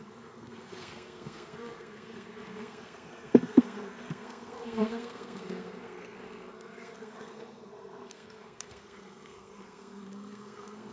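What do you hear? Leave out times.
Honeybees buzzing steadily over the frames of an opened hive, with a few sharp knocks from the wooden frames and hive box being handled.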